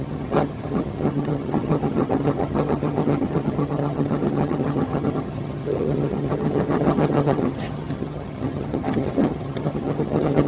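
Pencil scratching on drawing paper in quick short strokes, with a couple of brief pauses.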